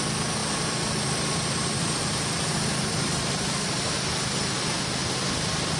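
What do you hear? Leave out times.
Wood-Mizer LT35 hydraulic sawmill running steadily at full speed, its band blade sawing lengthwise through a squared log, with a constant engine hum under the hiss of the cut.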